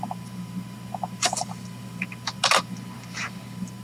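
A few sharp clicks, the loudest about two and three-quarter seconds in, over a steady low electrical hum and faint double ticks that recur every half second to a second.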